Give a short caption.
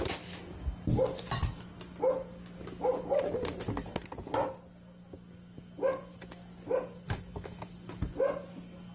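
A dog barking over and over in short barks, mixed with sharp clicks and knocks of a plastic food processor lid and bowl being handled.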